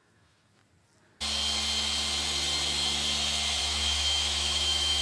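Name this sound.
car polisher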